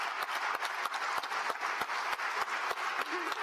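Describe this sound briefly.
A large audience applauding steadily, with single claps close by standing out sharply from the dense clapping.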